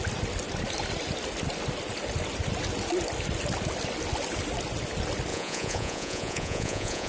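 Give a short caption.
Shallow mountain river flowing over and around rocks: a steady rush and ripple of water.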